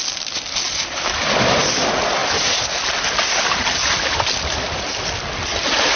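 Small waves breaking and washing up over a shingle beach at the water's edge, a steady wash of surf.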